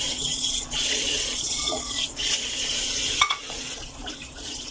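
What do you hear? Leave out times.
Kitchen tap running steadily into a stainless steel sink as raw chicken pieces are rinsed by hand, with splashing and a few sharp knocks.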